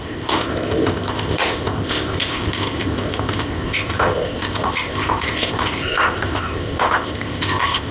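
Irregular light clicks and taps of metal spoons knocking against crisp pani puri shells and the bowl, with puris dropping onto plastic plates, over a steady low hum.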